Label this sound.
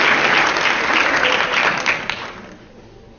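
audience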